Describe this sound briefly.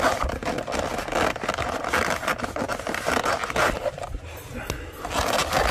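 Cloth rubbing conditioning oil into a leather bag and its straps, an uneven scuffing and rustling.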